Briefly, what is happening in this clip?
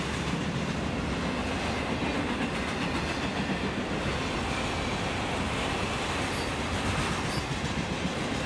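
Freight train of enclosed autorack cars rolling past, steel wheels running on the rails with a loud, steady rumble and clatter.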